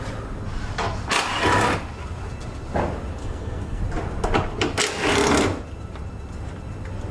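Hand tools working on the bolts of a car's upper radiator support: ratchet-like clicking, with two longer rasping bursts, one about a second in and one about four and a half seconds in.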